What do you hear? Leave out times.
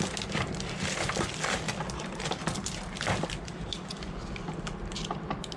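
Irregular clicks, taps and rustling from hands working pliers, wires and plastic tubing in a plastic enclosure box.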